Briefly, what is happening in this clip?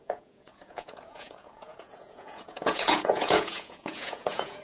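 Cardboard shipping box being handled and shifted on a cutting mat.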